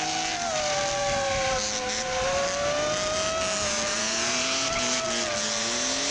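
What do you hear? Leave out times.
An FPV racing drone's motors whine throughout, their pitch wandering up and down with the throttle. Beneath it, drift cars' engines rev and their tyres squeal in long stretches as two cars slide through the corners in tandem.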